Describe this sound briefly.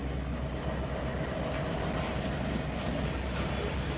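Norfolk Southern freight train's diesel locomotives approaching and rolling past close by, their engines running steadily.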